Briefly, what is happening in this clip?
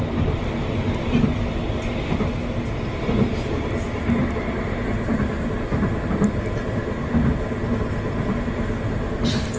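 Edinburgh CAF Urbos 3 tram running along ballasted track, heard from inside the driver's cab: a steady rumble of wheels on rail with faint scattered clicks.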